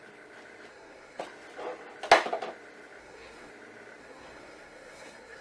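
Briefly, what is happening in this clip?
Glass jars and containers being set down on a granite countertop: three sharp knocks.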